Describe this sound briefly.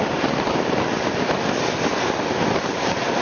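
A passenger train running steadily, heard at an open coach window: a continuous rush of wind and the rolling noise of wheels on rails, with a few faint clicks.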